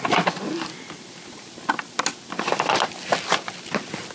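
Clicks and knocks of an AlphaSmart Pro portable word processor being handled and its keys pressed as it is switched on. There is one loud knock about a third of a second in, then a burst of clicks around the three-second mark.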